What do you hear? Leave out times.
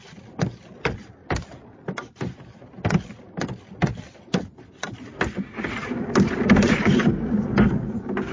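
A hockey stick blade tapping an orange street-hockey ball back and forth around pucks on a smooth shooting pad during a stickhandling drill.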